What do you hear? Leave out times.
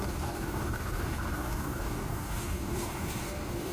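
Steady low rumble of wind on the microphone, with a constant low hum running underneath.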